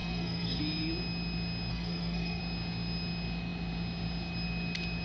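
Steady machinery drone of laboratory equipment, a constant low hum with two thin high whining tones over even noise. A single sharp click about four and a half seconds in.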